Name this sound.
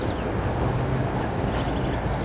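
ambient noise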